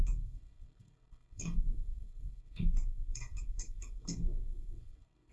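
Scattered clicks of a computer mouse and keyboard, a few at a time, over a low hum.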